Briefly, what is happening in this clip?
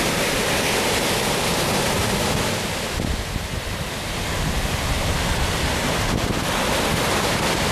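Ocean surf breaking on a sandy beach.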